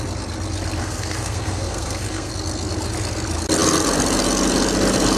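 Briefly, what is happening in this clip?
A small motorboat's outboard motor runs slowly with a steady low hum.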